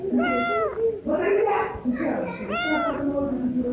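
Tabby cat meowing: two clear meows about two and a half seconds apart, each rising then falling in pitch, with a louder, rougher sound between them.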